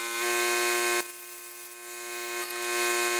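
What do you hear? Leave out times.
Stick welding with a 1/8-inch 7018 rod at about 125 amps: a hissing arc over the steady multi-pitched hum of the welding machine.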